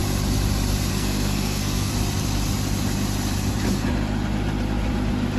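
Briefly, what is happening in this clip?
John Deere garden tractor's engine running steadily while its front rotary broom sweeps thatch from the lawn: a steady engine hum under a brushing hiss that swells and fades a few times as the tractor moves.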